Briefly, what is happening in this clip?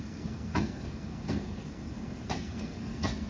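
Indian Railways electric local train (EMU) rolling past the platform: a steady low rumble with a string of sharp wheel clicks over the rail joints.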